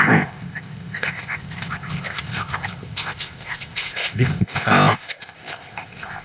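Puppies playing, with small whimpers and yips over many short scratching and scuffling clicks, and a louder jumble about four to four and a half seconds in.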